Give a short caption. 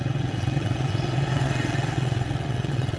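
A vehicle engine running steadily while driving.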